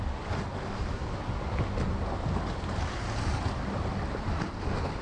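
Small sea waves breaking and washing up onto a sandy shore in a steady churning wash, with wind buffeting the microphone as a low rumble underneath.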